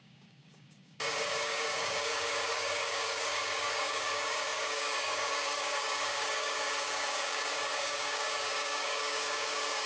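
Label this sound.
bandsaw mill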